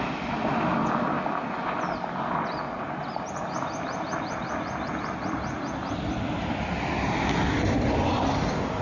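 Road traffic noise running steadily, swelling as a vehicle passes about seven and a half seconds in. A quick run of high chirps sounds through the middle.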